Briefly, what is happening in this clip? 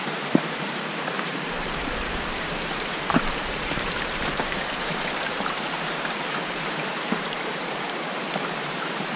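Steady rushing of a mountain stream, with a few footstep clicks on the trail.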